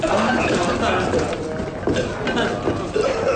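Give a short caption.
Indistinct voices in the background, with scattered small clinks and knocks throughout.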